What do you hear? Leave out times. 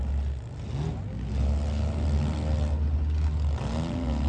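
Several compact demolition-derby cars' engines running and revving hard under a heavy low rumble, the revs repeatedly rising and falling as the cars push and ram one another.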